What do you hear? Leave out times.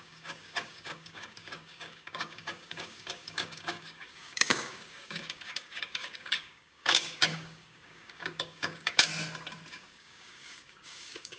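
Ratchet wrench clicking in quick runs as the bolts of a washing machine's shock absorber are undone, with a few sharper metal knocks in between.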